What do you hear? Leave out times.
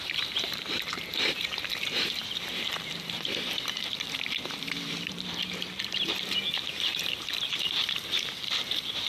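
Wild boar piglets giving soft, low grunts while being stroked, with rustling and small clicks from fur and grass.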